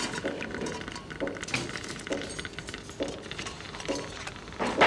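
Metal surgical instruments clinking and clicking as they are handled during an operation, in a series of short, light knocks. A short rush of noise comes about four and a half seconds in.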